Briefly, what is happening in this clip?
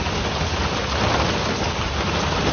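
Heavy rain falling steadily onto the ground and paving.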